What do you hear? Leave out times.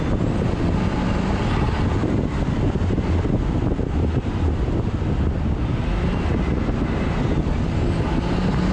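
Car engine heard from inside the cabin, driven hard through an autocross cone course, its pitch rising and falling as the driver accelerates and lifts, over steady road and wind noise.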